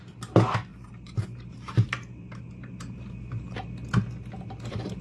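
Scattered sharp clicks and light knocks from a screwdriver and hands working on an oscilloscope's sheet-metal chassis and circuit boards during disassembly.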